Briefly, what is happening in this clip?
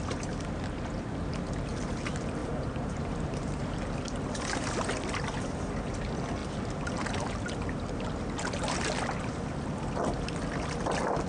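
Harbour ambience: a steady low rumble of boat engines over the water.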